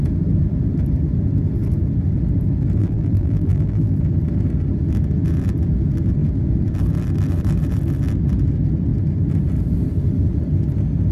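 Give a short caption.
Steady low rumble of a jet airliner's engines and airflow heard inside the cabin.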